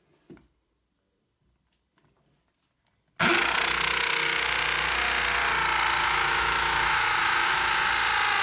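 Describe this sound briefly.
Black+Decker electric drill with a masonry bit boring into the wall.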